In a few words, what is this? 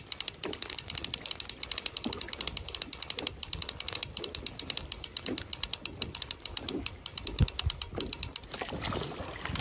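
fishing reel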